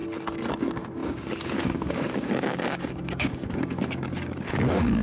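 The zipper of a fishing pack being pulled along its teeth, with gear shifting and scraping inside the bag, heard as a rapid run of clicks and scrapes. It is loudest just before it cuts off abruptly.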